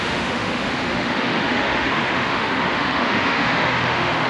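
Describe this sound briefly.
Road traffic passing close by: cars driving past with tyre and engine noise.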